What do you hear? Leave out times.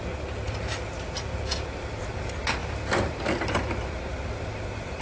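KiHa 110 diesel railcars idling with a steady low rumble. Sharp metal clanks and knocks come at irregular intervals from the gangway between the two cars being connected by hand.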